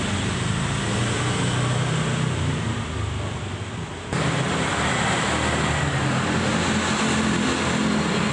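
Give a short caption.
Loud steady background noise with a low hum.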